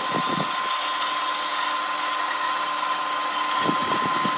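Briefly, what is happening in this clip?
A band saw runs steadily while cutting a curve through a block of pine.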